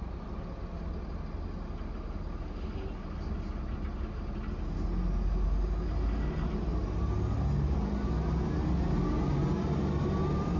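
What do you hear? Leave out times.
A 2005 Mercedes-Benz OH1728 bus running, heard from inside the passenger cabin.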